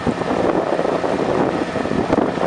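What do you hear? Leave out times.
A boat's outboard motor running steadily, with wind rushing over the microphone.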